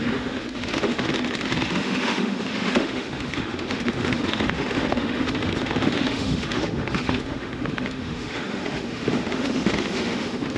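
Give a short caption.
Mountain bike riding fast down a dirt trail: tyres crackling and crunching over dirt and rock, with the bike rattling over bumps.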